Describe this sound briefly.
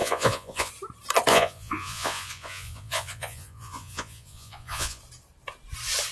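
Irregular rustling, scraping and light knocks from plush toys and hands being moved about on a carpet.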